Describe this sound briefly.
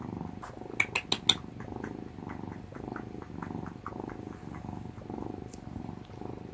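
Soft, steady purring from an Oriental mother cat and her nursing kittens.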